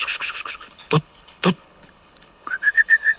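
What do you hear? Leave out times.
A few short, sharp clicks.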